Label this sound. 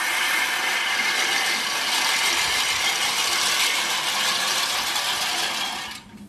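reel mower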